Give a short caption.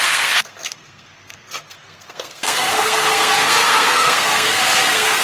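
A steady engine-like hum and hiss, as of a motor vehicle running.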